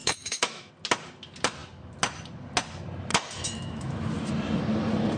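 Hammer tapping the end of a 2005 Jeep Grand Cherokee's upper control arm bolt to drive it out of its bracket: about eight sharp metal-on-metal strikes, roughly half a second apart, stopping about three seconds in. In the last two seconds a steady noise slowly grows louder.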